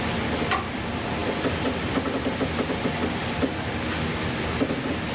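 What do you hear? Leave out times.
Gas torch flame hissing steadily while heating a stuck nut, with a couple of sharp clicks.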